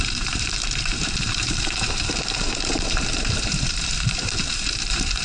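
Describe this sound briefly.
Underwater reef sound: a constant dense crackle of tiny clicks, the snapping of shrimp on the reef, over a low rumble of moving water.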